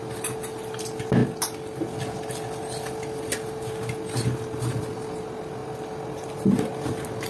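Milk being poured onto soaked coarse tapioca in a stainless steel bowl and stirred with a wooden spoon, with a sharp knock about a second in and a duller thump near the end, and a few light clicks between. A faint steady hum runs underneath.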